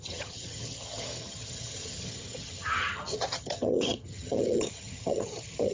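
A child breathing close to the microphone, followed by several short wordless vocal sounds in the second half.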